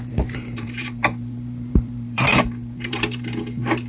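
Small metal tools clinking and rattling, with one louder clatter about two and a half seconds in, as a center drill is picked out and fitted into the lathe's Jacobs drill chuck.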